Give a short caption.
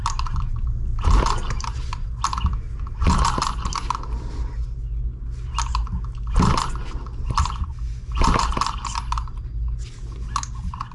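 Miniature brass M17B model engine being restarted: scattered clicks and knocks as its flywheels are spun by hand.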